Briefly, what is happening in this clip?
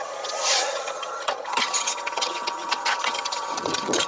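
A heavy oak slab being handled at a car's open rear door.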